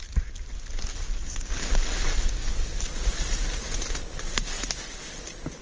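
Dry reeds and tall grass rustling and crackling as someone pushes through them on foot, stalks snapping and brushing past, with many small sharp crackles; it eases off near the end.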